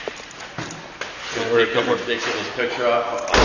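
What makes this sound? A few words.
car door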